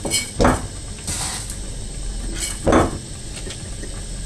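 Two short knocks of a glass jar and kitchen utensils being handled on a counter, about two seconds apart.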